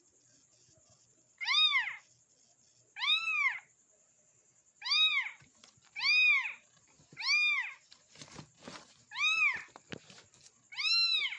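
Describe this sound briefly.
Recorded kitten meows played through a mobile phone's speaker.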